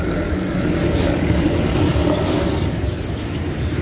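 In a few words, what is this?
sunbird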